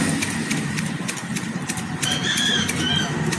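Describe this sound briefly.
Scissors snipping carabao grass, a quick run of clicks.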